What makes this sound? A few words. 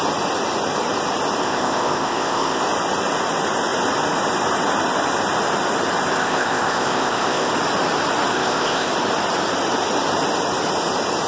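water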